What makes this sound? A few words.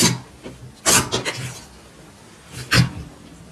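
slime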